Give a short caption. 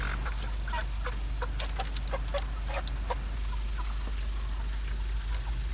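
Broiler chickens packed in transport crates give short clucks and squawks in two clusters.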